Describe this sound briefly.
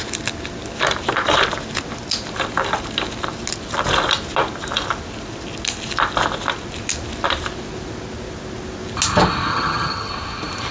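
Walnut halves broken into small pieces by gloved hands in a tray: irregular crackles and snaps of the nut meat, with pieces rustling against the tray.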